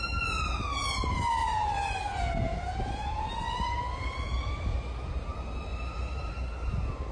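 Emergency vehicle siren wailing: one long tone that falls slowly for about three seconds, then rises again and fades. A steady low rumble runs underneath.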